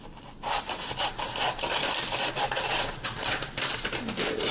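Scissors snipping through paper: a quick, uneven run of short crisp cuts starting about half a second in.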